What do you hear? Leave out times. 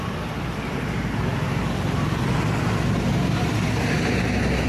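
A motor vehicle going by.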